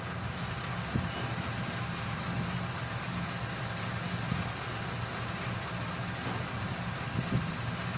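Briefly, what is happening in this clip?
Diesel engine of a GE-built CC 201 diesel-electric locomotive idling steadily while the locomotive stands still, with a low, even throb.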